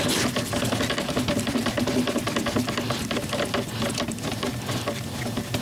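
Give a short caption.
Small hand screwdriver turning screws into the laser engraver's rail and frame.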